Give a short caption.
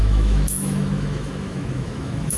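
Nail clipper snipping fingernails.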